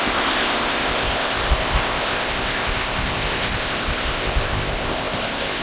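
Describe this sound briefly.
Steady rush of breaking surf and churning whitewater.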